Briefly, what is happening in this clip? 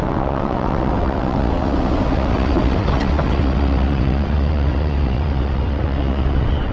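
Street traffic heard from a car driving through city streets: a steady rumble of tyres and engines.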